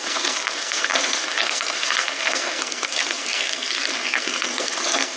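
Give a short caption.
Mountain bike rolling over a dirt and gravel trail: steady crackle of tyres on loose grit with many scattered sharp clicks and rattles from the bike.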